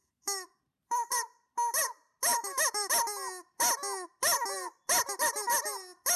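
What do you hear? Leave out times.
Rubber chicken toy squawking again and again, each squawk a short honk that bends in pitch, in a quick beat like a tune.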